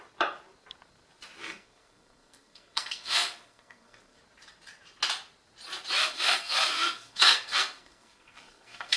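Handling noises as a drill bit is picked out and fitted into a cordless drill's chuck: short, irregular scraping and rubbing sounds, busiest about five and a half to seven and a half seconds in. The drill motor is not running.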